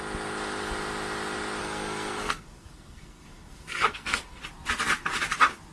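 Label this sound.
machine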